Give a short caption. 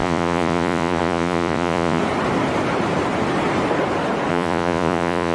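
Fast water of a mountain stream rushing and cascading over rocks, a steady, even rush of water noise.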